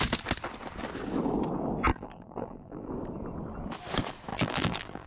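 Shotgun shots at flying ducks: three quick blasts just after the start, a single shot about two seconds in, and another rapid string of shots near the end.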